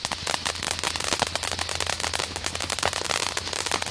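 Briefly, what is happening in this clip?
Helix ground fountain firework burning.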